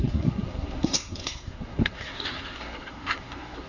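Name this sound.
ceiling fan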